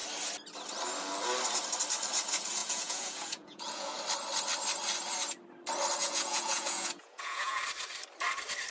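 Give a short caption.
AEG cordless drill spinning a sandpaper flap attachment against the ends of wooden rails: the motor whine with the scratch of paper on wood.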